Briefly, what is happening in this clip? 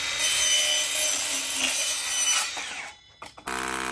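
Power tool cutting to enlarge a wall opening, run in several bursts: a steady whine that stops early, a few short spurts.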